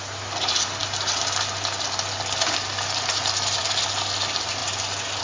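Pieces of raw goat meat sizzling as they are dropped into hot ghee and fried onions; the crackle rises about half a second in and keeps going steadily.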